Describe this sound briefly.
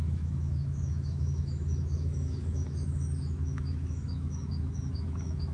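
Steady low rumble, like distant road traffic, with a small bird chirping repeatedly in short high notes over it.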